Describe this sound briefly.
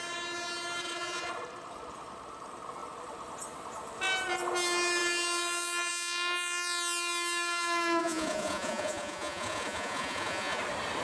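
WAP-7 electric locomotive's horn sounding two long blasts as the Rajdhani Express approaches at speed.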